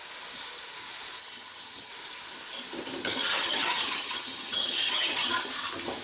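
Chicken frying in oil in an aluminium pressure cooker with a steady sizzle, then from about halfway a metal spatula scraping and clanking against the pot as the chicken is stirred, in two longer bouts and a short clank near the end.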